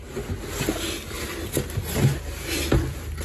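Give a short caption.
Cardboard shoe box lid being slid off and set down.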